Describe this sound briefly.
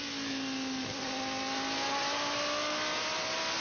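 Judd V10 engine of a Pescarolo 01 Le Mans prototype heard from onboard at racing speed, its pitch climbing as it accelerates.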